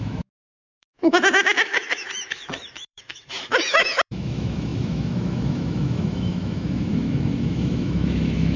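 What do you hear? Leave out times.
Steady outdoor street noise with traffic running.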